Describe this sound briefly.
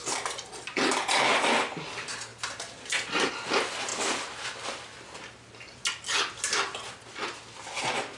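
Close-miked mouth sounds of eating: wet chewing and lip-smacking in irregular bursts, with breathy puffs through pursed lips, the mouth burning from very spicy food.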